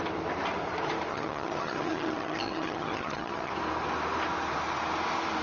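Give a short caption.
Case compact track loader (skid steer) working hard at high revs.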